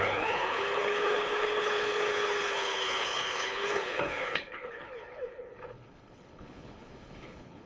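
Electric sliding mitre saw switched on, its whine rising as the blade spins up, then cutting through a thin square wooden strip. About three and a half seconds in it is switched off and the whine falls away as the blade runs down.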